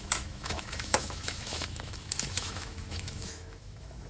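Paper rustling at a desk with a few sharp clicks and taps from handling papers and a pen; it quiets down a little after three seconds in.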